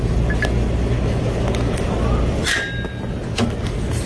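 A hand tool strikes the steel shell of a hermetic refrigeration compressor once hard, leaving a short metallic ring, and a lighter knock follows about a second later, over a steady low hum. The blows are meant to jolt the compressor's internal thermal overload, stuck open, back closed.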